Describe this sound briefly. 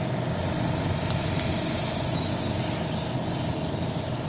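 Steady machine hum with a constant mid-pitched tone.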